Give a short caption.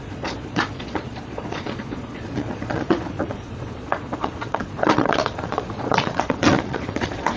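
Toy packaging being worked open by hand.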